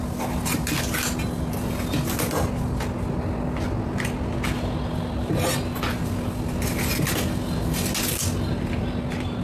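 A kitchen knife cutting cabbage leaves on a wooden end-grain cutting board: scattered, irregular knocks of the blade striking the board, over a steady low hum.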